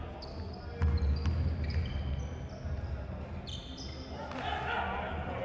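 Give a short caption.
Basketball game on an indoor hardwood court: the ball bouncing and players' voices calling out, echoing in a large gymnasium hall.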